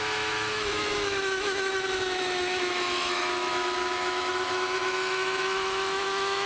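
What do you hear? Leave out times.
A Formula 1000 racing car's 1000 cc motorcycle engine running at high revs, heard from the car itself.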